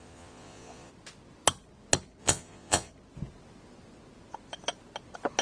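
Hammer striking a steel punch to drive a tight extractor pin out of a Smith & Wesson third-generation pistol slide: four sharp strikes about half a second apart, then a quicker run of lighter taps near the end.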